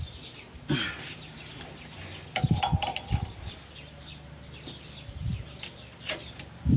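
Irregular metal clinks and light knocks of a socket wrench turning the mounting bolts of an excavator swing motor, with birds chirping faintly in the background.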